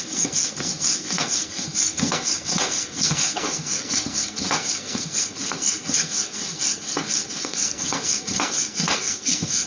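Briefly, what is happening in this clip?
Hand floor pump being worked in quick, even strokes to inflate a motorcycle inner tube.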